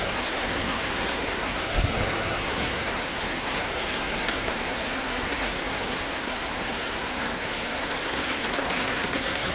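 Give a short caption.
Steady heavy rain falling in a summer thunderstorm.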